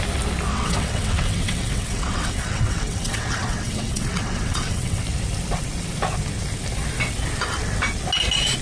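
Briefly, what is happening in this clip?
Hot oil sizzling and crackling steadily as a dough-wrapped noodle puff deep-fries in a small kadai, with a spoon stirring through the oil.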